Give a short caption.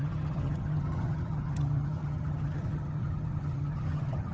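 Fishing boat's engine running at a steady low drone, with a few faint clicks and knocks from work on deck.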